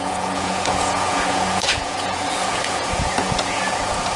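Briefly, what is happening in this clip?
Pliers working the spring clip off the master link of a Sur Ron's O-ring drive chain: about six sharp metallic clicks spread through.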